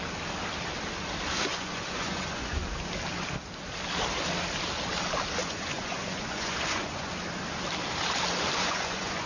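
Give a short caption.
Steady low engine drone of a harbour tug under way, over a rush of wind on the microphone and water.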